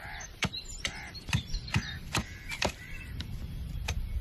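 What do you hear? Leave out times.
Small wooden-handled hatchet chopping dry tree branches on the ground.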